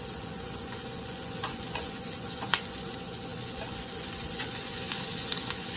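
Halved trumpet mushrooms sizzling in butter in a stainless steel sauté pan, with a few sharp clicks of metal tongs against the pan as the pieces are turned.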